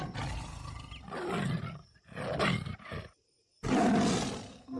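Tiger roaring and growling: a long rough roar, two shorter ones, then after a brief pause the loudest roar.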